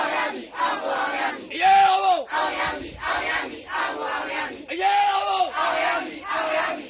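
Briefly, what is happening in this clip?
A crowd of protesters chanting slogans in unison, with fists raised: short shouted syllables in a steady rhythm.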